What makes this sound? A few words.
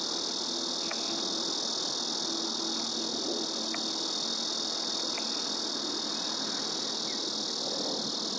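insects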